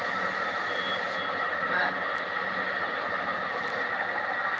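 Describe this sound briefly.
Air compressor running steadily for spray-finishing.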